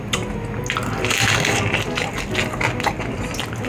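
Crunching of crispy, blistered bagnet (deep-fried pork belly) skin being bitten and chewed close to the microphone, with a dense burst of crackling about a second in and sharper cracks scattered around it.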